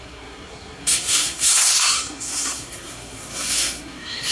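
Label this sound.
scraping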